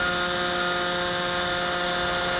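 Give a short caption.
Bixler 3 model plane's electric motor and propeller, heard close from the onboard camera: a whine that rises fast in pitch as the motor spins up to take off.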